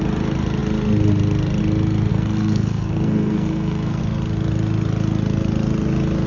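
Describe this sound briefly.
Toro walk-behind rotary mower's small gas engine running steadily while it cuts grass.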